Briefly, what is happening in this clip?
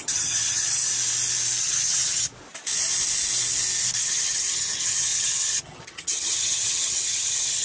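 AC TIG welding arc on aluminum sheet, buzzing steadily with a hiss as the cowl seam is welded, in several stretches broken by short gaps.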